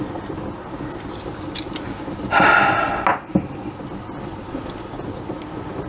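Steel caliper's slide run along its beam in a brief scraping rasp about halfway through, stopping with a sharp metal click and then a lighter tap, as it is set against a brass airgun regulator to gauge the depth of its adjusting screw.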